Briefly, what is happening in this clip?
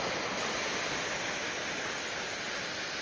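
Small woodland waterfall and rocky creek: a steady rush of falling and tumbling water over boulders.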